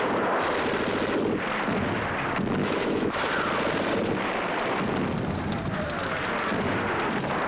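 Battle noise: dense rifle and machine-gun fire mixed with shell explosions, a continuous loud din with many sharp shots through it.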